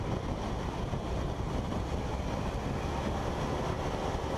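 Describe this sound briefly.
Loud wind noise on a motorcycle-mounted camera at road speed, with the motorcycle's engine running underneath.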